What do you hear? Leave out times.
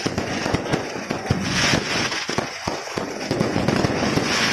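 Fireworks display: a dense, continuous barrage of sharp bangs and crackling from aerial shells and crackers going off in quick, irregular succession.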